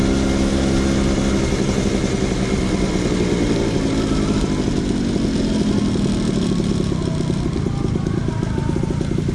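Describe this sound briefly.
Vespa PX 150's two-stroke single-cylinder engine running through a DRC Victory racing exhaust, its note rising and falling.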